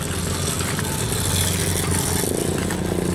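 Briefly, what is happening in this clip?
An engine running steadily at an even, low pitch.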